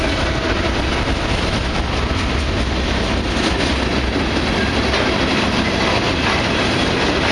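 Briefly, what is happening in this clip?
Tank cars of a long freight train rolling past: a steady rumble of steel wheels on rail with irregular clacking over rail joints.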